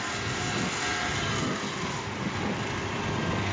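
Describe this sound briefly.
Kubota DC-70 combine harvester running steadily under load as it cuts rice: a constant diesel engine drone with the rush of the working cutter and threshing machinery.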